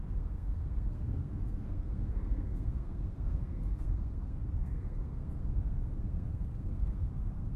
Plänterwalk, river bank, opposite of cement factory and heating plant Klingenberg. place revisited, cold winter afternoon, sounds from the power station.
(Sony PCM D50, DPA4060)
26 January 2014, 15:20